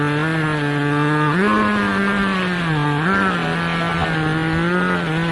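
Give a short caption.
Two-stroke chainsaw running under load as it rips lengthwise along a log in a chainsaw mill; the engine's pitch rises and sags several times.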